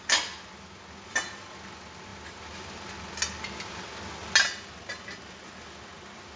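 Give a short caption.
Metal utensils knocking against a steel kadhai: a few sharp, separate clinks spread through.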